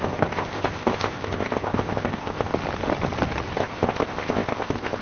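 Light rain falling on leaves and the forest floor: a dense, irregular scatter of small drops over a steady hiss.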